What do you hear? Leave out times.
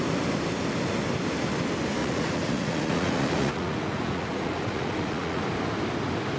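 Water pouring over a reservoir dam's overflow weir and crashing into the pool below: a loud, steady rushing.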